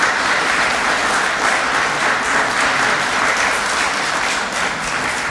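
Audience applauding, dense steady clapping that starts to die away near the end.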